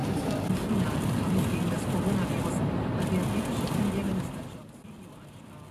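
A German newsreader's voice on the car radio, heard inside the cabin over steady road and rain noise; it all fades down about four and a half seconds in.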